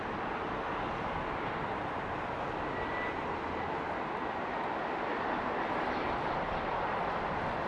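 Jet aircraft engine noise: a steady, even rush with no clear changes.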